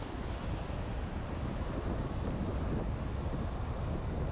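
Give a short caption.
Steady wind buffeting the microphone, with surf washing on the beach behind it.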